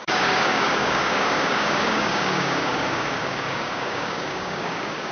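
A loud, steady rushing noise that cuts in abruptly just after the start and then holds, easing off only slightly.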